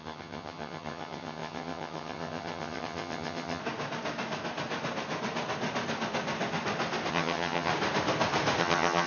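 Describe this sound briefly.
Reading T-1 class 4-8-4 steam locomotive No. 2102 approaching under power. Its exhaust beats in a quick, steady rhythm and grows steadily louder as it nears.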